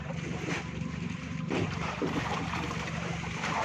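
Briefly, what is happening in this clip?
Water splashing and sloshing as a net bag of harvested tilapia is worked in the pond water, over a steady low hum.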